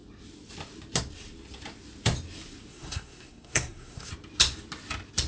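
Tarot cards being set down and moved about on a table: about half a dozen sharp, irregular taps and clicks over a few seconds.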